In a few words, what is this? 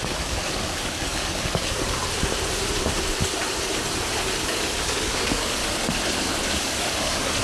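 water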